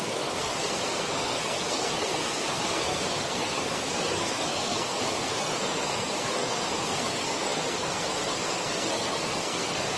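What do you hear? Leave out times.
Loud, steady rush of a waterfall, a continuous wash of falling water with no breaks.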